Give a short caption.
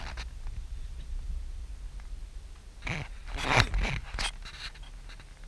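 Close scratchy scraping and rustling in two bursts.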